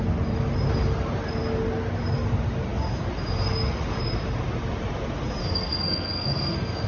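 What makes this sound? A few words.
street traffic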